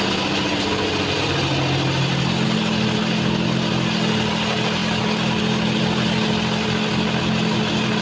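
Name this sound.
band sawmill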